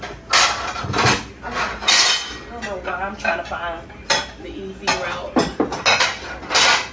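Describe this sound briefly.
Clean dishes and cutlery from a dishwasher clinking and clattering as plates and bowls are stacked onto cabinet shelves. The sharp clinks come in irregular bursts.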